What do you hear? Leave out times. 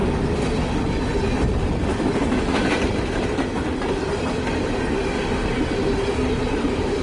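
Empty coal hopper cars of a freight train rolling past at close range: a loud, steady rumble with wheels clicking over rail joints.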